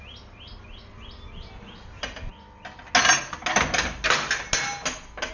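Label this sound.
bird, door bolt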